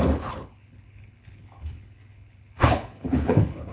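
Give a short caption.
Carolina Dog vocalizing in short bursts.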